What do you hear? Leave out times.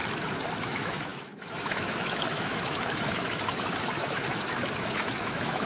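Steady rushing water of a stream, a soft ambient water sound bed.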